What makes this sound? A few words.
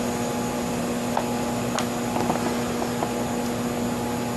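electrical hum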